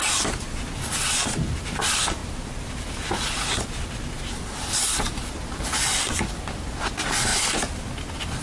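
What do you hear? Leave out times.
Paper rustling and sliding as hands shuffle through die-cut vintage paper pieces and stickers, mixed with the crinkle of their clear plastic packaging. It comes as a run of short, irregular swishes with a few light taps.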